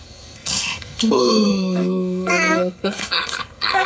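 A person's drawn-out vocal sound, sliding down in pitch and then held for over a second, with a few short vocal sounds after it.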